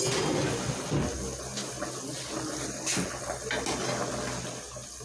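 Kitchenware being handled on a stovetop: a short scrape at the start, a knock about half a second in, then a few light clicks, over a low steady hum.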